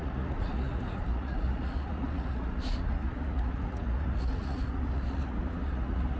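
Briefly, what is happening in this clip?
City street ambience: a steady rumble of traffic with a constant low hum, with indistinct voices of passing pedestrians.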